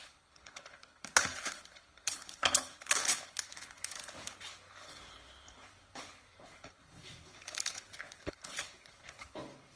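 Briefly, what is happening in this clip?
Kitchenware clattering: a large metal pan and dishes knocked and shifted while raw chicken pieces are laid in, a string of irregular clinks and knocks.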